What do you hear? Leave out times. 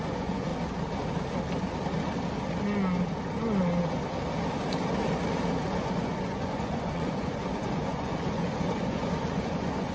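Heavy rain falling steadily on a car's roof and windshield, heard from inside the car as an even hiss.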